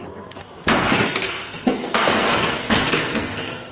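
A house's front door being pushed open: a sharp clunk about a second in, a second knock about two seconds in, then a stretch of scraping, rustling noise as it swings and the person walks in.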